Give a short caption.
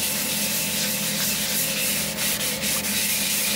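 Paper towel rubbed against a segmented wood bowl spinning on the lathe, wiping on finish.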